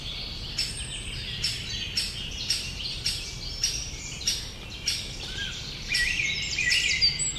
Forêt de Corsuet, Aix-les-bains France - Tempo pic.
Près d'un nid de pic concert d'oiseaux en forêt de Corsuet.